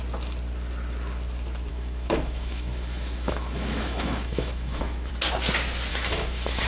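Cut pieces of seal skin being handled and shifted on a table: soft rustling with small ticks in the second half, over a steady low room hum. A single sharp tap comes about two seconds in.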